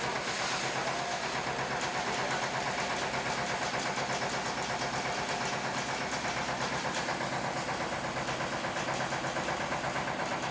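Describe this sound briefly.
Rice mill running steadily: a Yanmar TF 300 single-cylinder diesel engine driving a YMM 20 rice milling machine and its grain elevator, a loud, even engine drone with mechanical clatter from the mill.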